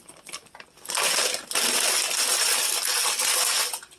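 Plastic bag of frozen pepper strips and onions crinkling and rustling as it is handled, in a short stretch about a second in and a longer one of about two seconds right after.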